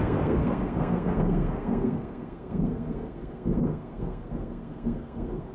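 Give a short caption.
Rain falling with thunder.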